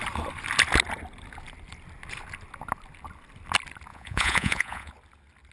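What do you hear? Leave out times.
Seawater sloshing and splashing around a camera held at water level on a bodyboard, in irregular loud splashes over a steady wash.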